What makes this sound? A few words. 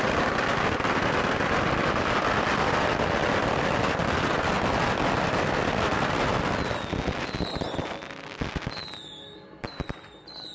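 firecrackers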